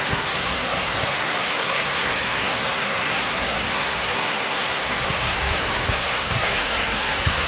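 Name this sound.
waterfall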